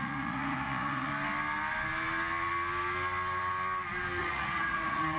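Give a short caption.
Suzuki GSX-R sportbike's inline-four engine under way, its note rising and falling in slow swells as the throttle is rolled on and off through bends, over a rush of wind noise.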